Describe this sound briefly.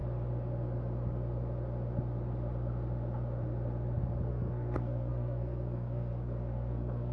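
Steady low electric hum of an aquarium pump running.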